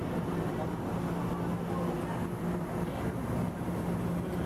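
Passenger train standing at the platform, running with a steady low hum over a constant loud rumble.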